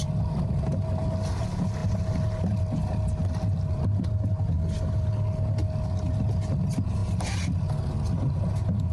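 A boat's outboard motor running steadily at trolling speed, a low rumble with a thin constant whine above it. A short hiss breaks in about seven seconds in.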